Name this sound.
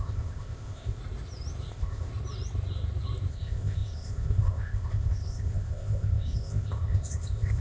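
bird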